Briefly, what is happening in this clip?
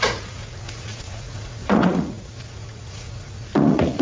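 A few dull wooden knocks and thumps from a bed being climbed into.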